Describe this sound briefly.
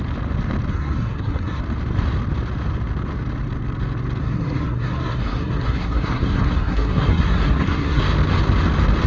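Yamaha TDM parallel-twin motorcycle engine running at a steady road speed, heard from the rider's helmet with wind and road noise.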